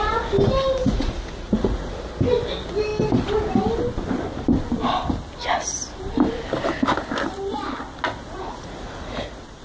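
A child's voice talking indistinctly, with scattered sharp clicks and knocks of small objects being handled.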